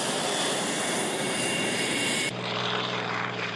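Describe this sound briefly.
Loud steady jet aircraft noise across two edited shots.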